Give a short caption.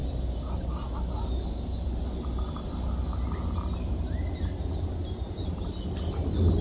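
Riverbank ambience while a hooked carp is played: small birds chirping over a steady low rumble.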